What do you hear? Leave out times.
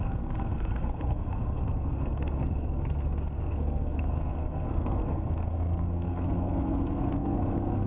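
Helio Courier's geared six-cylinder Lycoming engine and propeller running at low power as the plane taxis on a dirt strip, heard from inside the cockpit.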